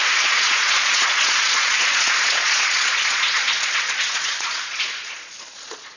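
Audience applauding, a dense steady clapping that dies away over the last two seconds to a few scattered claps.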